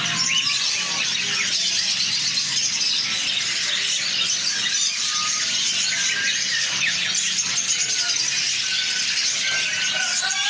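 Dense, continuous chirping and chattering from many caged finches, budgerigars and other small cage birds together, with some higher squealing calls among them.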